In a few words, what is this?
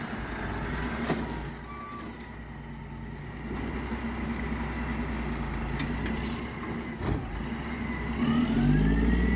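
garbage truck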